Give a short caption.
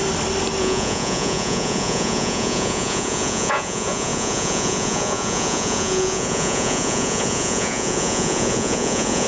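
Borehole drilling rig running steadily while its drill rods are being pulled out of the hole.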